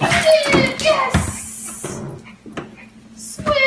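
A toddler's wordless squeals and a small dog's whimpers, in a few short calls that fall in pitch, with a quieter stretch in between.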